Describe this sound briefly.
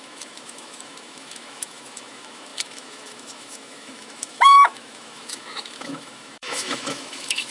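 Paper crackling and tapping as small folded paper parts are handled.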